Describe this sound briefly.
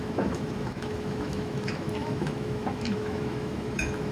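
A metal fork clinking and tapping against a plate while twirling lo mein noodles: a handful of scattered light ticks.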